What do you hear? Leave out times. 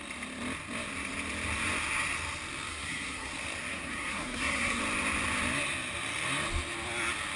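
Motocross dirt bike engine being ridden hard, its revs rising and falling repeatedly through gear changes and corners, heard close up from an onboard camera.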